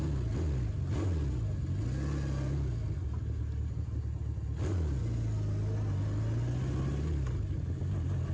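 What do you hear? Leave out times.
Honda CB750K4's air-cooled inline-four engine under way on a short ride, its revs climbing and falling again and again as the rider accelerates and backs off.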